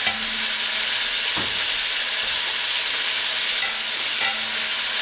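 Green chillies frying in hot oil in a metal pan: a steady sizzle, with a wire skimmer stirring them at first and a few light clicks.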